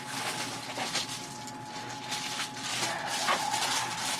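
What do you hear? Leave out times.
Mailing envelope being handled and torn open.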